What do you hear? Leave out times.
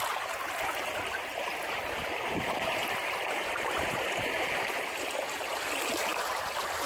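Ocean waves washing ashore in a steady rush of surf that swells and ebbs in surges.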